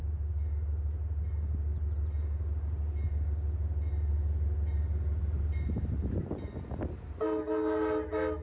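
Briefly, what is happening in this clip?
Amtrak passenger train approaching and passing at track speed.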